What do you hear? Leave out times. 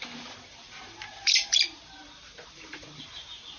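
Blue lovebirds chirping in short calls.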